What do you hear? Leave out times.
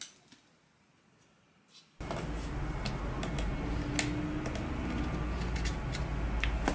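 Light clicks and taps from a paper lantern and the thin stick inside its ribbed frame being handled.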